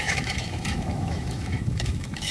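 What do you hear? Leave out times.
Metal spatula stirring and scraping masala-coated chicken pieces in a metal cooking pot, with sharp clinks of metal on the pot.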